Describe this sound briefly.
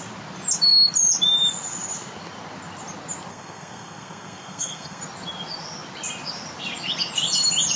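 Songbirds singing and calling: short high whistles and chirps scattered throughout.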